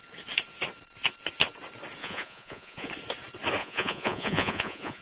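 Paper rustling and crinkling with scattered clicks and knocks as a folded note is handled and opened, busiest a little past the middle.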